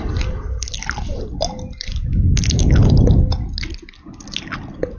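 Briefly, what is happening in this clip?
Close-up ASMR mouth sounds right at the microphone: a steady run of wet clicks and pops from lips and tongue.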